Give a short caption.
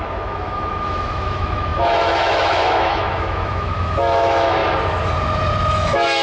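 CSX GE AC44CW diesel locomotive's air horn sounding several long blasts and a short one as the train approaches. The chord drops in pitch on the last blast as the locomotive passes.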